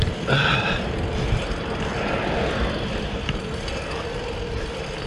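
Steady road noise of traffic passing alongside a moving bicycle, with a low rumble of wind and tyres underneath.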